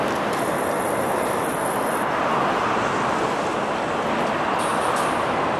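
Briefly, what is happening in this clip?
Steady hum of city traffic, an even wash of noise with no single vehicle standing out.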